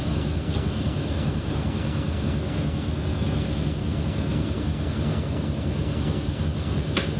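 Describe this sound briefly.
A fishing trawler's engine and deck machinery running with a steady low drone.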